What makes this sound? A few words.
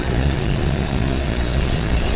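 knife on griddle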